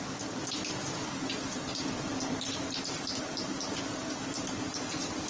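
Hot oil crackling faintly with scattered small pops around lentil fritters (mung and urad dal baray) deep-frying in a karahi, over a faint steady low hum.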